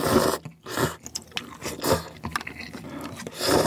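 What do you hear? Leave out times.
A person slurping instant ramen noodles from hot broth.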